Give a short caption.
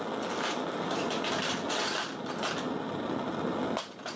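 Homemade copper methylated-spirits vapour burner (a Supa Burner) running flat out, blowing a fierce flame with a steady rushing noise.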